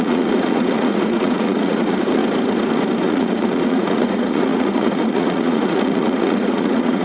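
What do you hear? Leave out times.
Steady, even hum and rush of an airliner's cockpit on final approach: engine and airflow noise heard from inside the flight deck.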